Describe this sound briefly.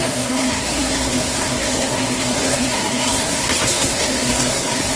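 Chopped garlic and sliced red onion sizzling in hot oil in a nonstick wok, with a few light clicks of a wooden spatula.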